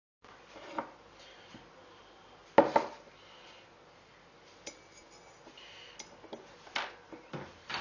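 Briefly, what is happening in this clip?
Irregular knocks and clatter of kitchen things being handled and set down on a countertop.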